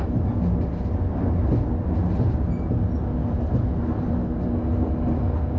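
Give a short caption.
Hakodate City streetcar running along its street track, heard from inside the car: a steady low rumble of wheels on rail under a constant hum, with a few faint clicks.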